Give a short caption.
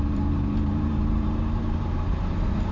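Dodge 5.9-litre V8 with a Hooker Aero Chamber chambered exhaust, heard from inside the cabin of a 2000 Durango, accelerating hard from low speed.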